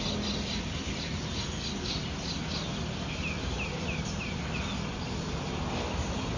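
Steady outdoor background hum with faint, high bird chirps: a string of short, evenly spaced chirps over the first few seconds, then five quick falling chirps around the middle.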